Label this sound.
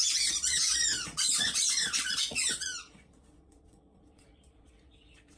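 squeaky toy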